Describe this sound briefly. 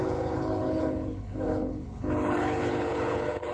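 CSX diesel locomotive air horn sounding a multi-note chord in several blasts.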